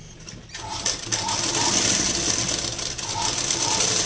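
Domestic sewing machine stitching through layered blouse fabric and lining, starting up under a second in and then running steadily.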